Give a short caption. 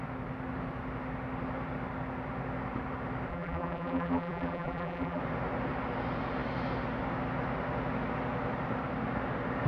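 A steady background hum: one constant low tone over an even hiss, unchanging throughout.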